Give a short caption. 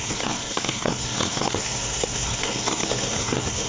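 Rain pattering on an OEX Bush Pro tarp overhead, with many small drops ticking on the sheet.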